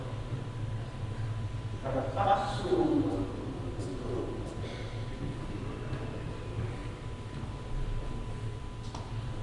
cologne, museum ludwig, media works - cologne, museum ludwig, Isa Genzken - video work
video work by Isa Genzken
media works at contemporary art museum ludwig, cologne
Cologne, Germany